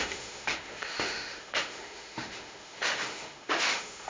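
Footsteps climbing concrete stairs littered with plaster debris, about two steps a second with a pause in the middle, the last steps the loudest.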